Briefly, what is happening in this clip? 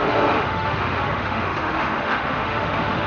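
Ford 3600 tractor's engine running steadily, driving the Krpan forestry winch as it hauls a log in on its cable.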